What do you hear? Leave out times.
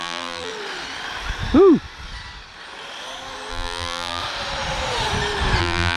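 Electric RC cars running on asphalt, their brushless motors whining up and down in pitch with the throttle.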